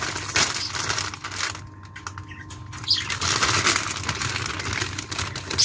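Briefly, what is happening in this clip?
Plastic bag of fresh green beans crinkling as it is pulled open.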